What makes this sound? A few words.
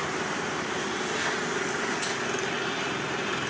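kitchen din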